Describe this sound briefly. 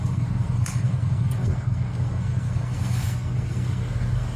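Steady low mechanical hum.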